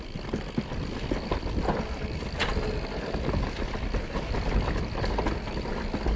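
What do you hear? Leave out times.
Forbidden Dreadnought mountain bike rolling down a dirt singletrack: a steady low rumble of tyres on the trail, with scattered small knocks and rattles from the bike over the bumps.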